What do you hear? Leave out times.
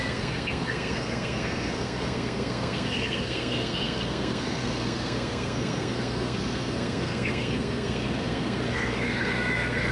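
Steady low drone of container ships passing close by, under birds calling in short bursts.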